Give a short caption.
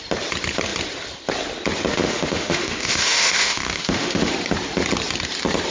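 Several consumer fireworks going off together.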